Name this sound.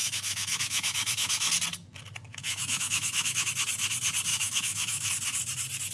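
sanding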